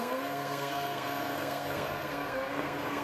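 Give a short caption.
Car engine in a drag-strip burnout.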